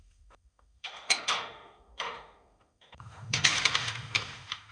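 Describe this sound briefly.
Galvanised steel field gate swung shut.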